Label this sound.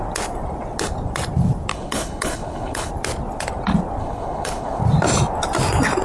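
knocking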